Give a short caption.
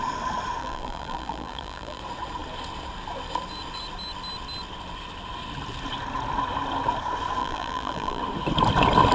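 Underwater ambience through a camera housing: a steady hiss with a constant hum.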